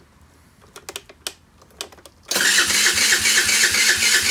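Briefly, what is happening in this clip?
A few light clicks.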